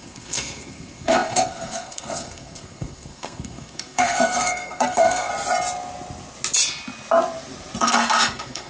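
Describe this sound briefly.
Stainless steel skimmer and spoon scraping and clinking against a steel plate and bowl as fried bhajis are shifted, in irregular knocks with short metallic ringing.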